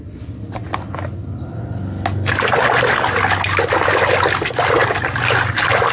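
Water sloshing and splashing as a muddy toy figure is swished and scrubbed by hand in a basin of soapy water. The splashing starts about two and a half seconds in, after a few light clicks.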